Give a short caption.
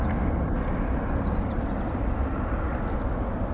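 Boeing 777-200F freighter's twin GE90 turbofan engines at climb thrust after takeoff, a deep rumble fading slowly as the aircraft climbs away.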